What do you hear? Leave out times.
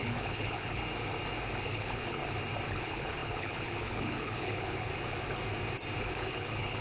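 A steady low motor hum.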